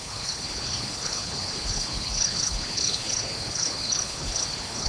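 Crickets chirping: a steady high trill with regular chirps over it, about two or three a second. A few dull low thumps come through, the loudest near the end.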